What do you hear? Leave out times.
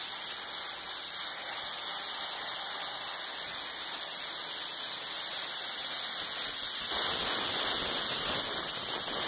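Plastic media blasting: a blast nozzle hisses steadily as compressed air drives plastic grit onto a 1954 Corvette's fiberglass body, stripping the paint.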